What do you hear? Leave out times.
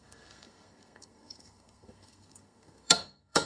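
Hammer blows ringing through a tube and drift as a new steering-head bearing is knocked down onto the motorcycle's steering stem.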